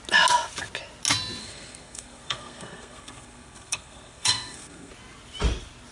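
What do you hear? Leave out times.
Needle-nose pliers working the small steel springs off a pump motor's centrifugal switch.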